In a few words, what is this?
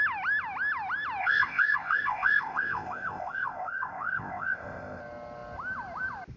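siren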